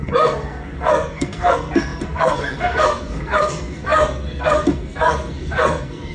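A dog barking over and over in a steady run, about three barks every two seconds.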